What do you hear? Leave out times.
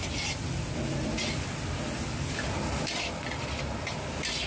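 Food being stir-fried at a street-food stall: short, irregular hissing scrapes, about seven in all, over a steady low rumble.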